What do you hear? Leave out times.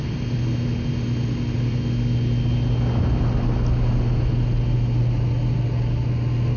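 Airliner jet engine drone heard from the cockpit.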